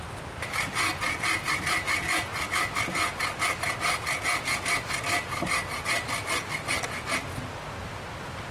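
Bow saw cutting through a log, in rapid, even back-and-forth strokes that start about half a second in and stop sharply near the end.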